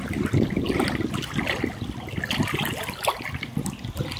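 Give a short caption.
Small waves lapping and trickling against a rocky lakeshore.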